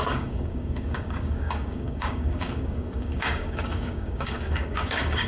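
Light, irregular clicks and taps of a toddler's ring-chute toy and its rings being handled, with one sharper click about three seconds in.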